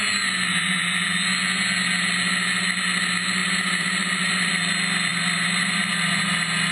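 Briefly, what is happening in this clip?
Multirotor drone's MT2206 brushless motors and propellers whining at a steady pitch while cruising, as picked up by its onboard camera.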